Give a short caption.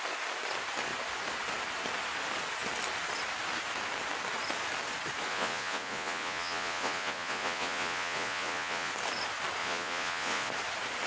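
Heavy rain falling on a nylon tarp stretched over a tent, a dense steady noise.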